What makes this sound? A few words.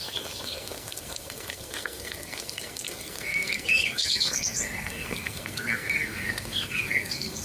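bird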